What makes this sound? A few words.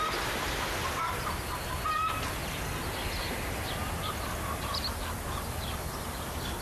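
birds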